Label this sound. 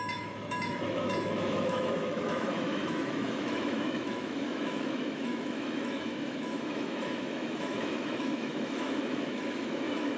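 level crossing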